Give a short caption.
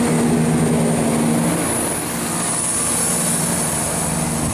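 Class 170 Turbostar diesel multiple unit's underfloor diesel engines running as the train moves along the platform.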